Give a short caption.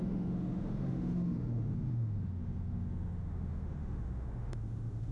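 Straight-piped Dodge Challenger R/T's 5.7-litre HEMI V8, heard from inside the cabin while driving slowly.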